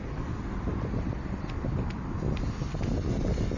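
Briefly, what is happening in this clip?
Wind rumbling on the microphone over the steady noise of street traffic.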